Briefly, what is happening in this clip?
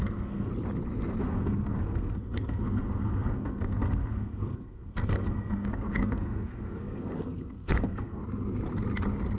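A motor vehicle's engine running steadily, with frequent sharp clicks and knocks over it.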